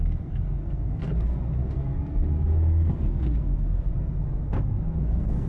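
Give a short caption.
The 2017 Mazda Miata RF's four-cylinder engine, heard inside the cabin, pulling away and accelerating under load. Its note climbs in pitch a few times as it works through the manual gearbox, with a deep low rumble and a few sharp knocks.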